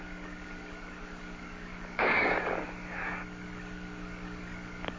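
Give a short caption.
Open Apollo lunar-surface radio link with a steady electrical hum and faint hiss.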